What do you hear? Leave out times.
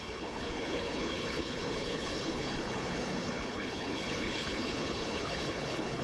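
Intercity passenger coaches rolling slowly past along a station platform: a steady rumble with a high wheel squeal that comes and goes.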